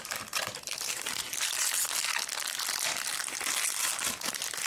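A foil trading-card pack wrapper crinkling as it is handled and opened. The sound is a dense run of crackles, soft at first and louder from about one and a half seconds in.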